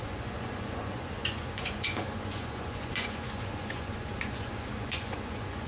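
Parts of a wheelchair caster being taken apart by hand: a handful of sharp clicks and clinks of small hard parts, the loudest a little after one and a half seconds in.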